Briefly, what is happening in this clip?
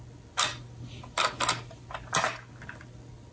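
Light, irregular clicks and taps of a 3D-printed plastic hand-dryer housing being handled.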